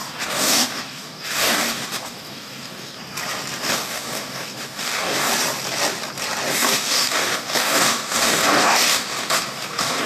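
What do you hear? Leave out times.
Protective paper being peeled and torn off a basketball backboard, crinkling and ripping in irregular strokes, some louder than others.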